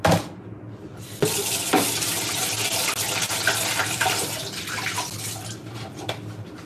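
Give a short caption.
Kitchen sink work: dishes and plastic containers clattering and knocking.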